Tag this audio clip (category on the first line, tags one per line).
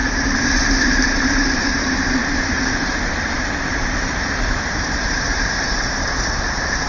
Soundscapes > Nature
alice-holt-forest
data-to-sound
Dendrophone
raspberry-pi